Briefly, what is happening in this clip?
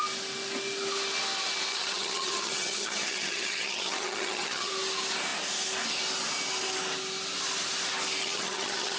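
Henry canister vacuum cleaner running on high: a steady motor whine over airflow noise, with scattered short knocks and rattles.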